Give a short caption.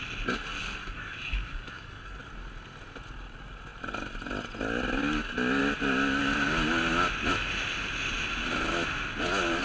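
KTM 250 SX two-stroke motocross engine heard onboard while riding a dirt track, with steady wind and riding noise.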